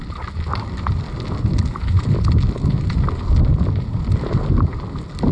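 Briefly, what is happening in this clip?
Muffled underwater water noise heard through a submerged waterproof camera housing.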